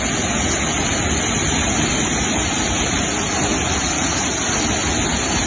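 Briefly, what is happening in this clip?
Mountain waterfall cascading down steep rock slabs: a steady rush of falling water that holds the same level throughout.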